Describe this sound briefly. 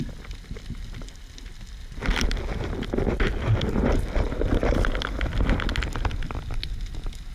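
Underwater sound picked up through an action camera's waterproof housing.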